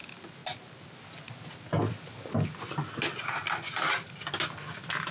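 Scattered handling knocks and clicks, with two louder knocks about two seconds in, followed by a run of lighter taps and rubs.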